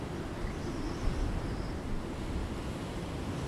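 Breeze blowing across open countryside, buffeting the microphone with a gusty low rumble over a steady rush of moving air.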